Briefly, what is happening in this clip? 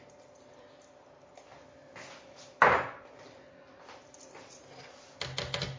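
Scattered clinks and knocks of kitchen things being handled while making coffee: a coffee jar and spoon, and items set down on the counter.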